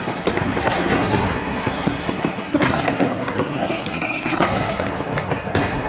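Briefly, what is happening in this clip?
New Year's fireworks and firecrackers going off all over a city at once: a continuous crackle with frequent sharp bangs, some near and some far, overlapping without pause.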